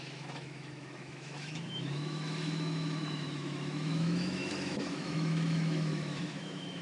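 Supercharged Jeep Wrangler JKU engine revving up and down in bursts while crawling over rocks, with a high supercharger whine rising and falling with the revs. A single sharp knock about four and a half seconds in.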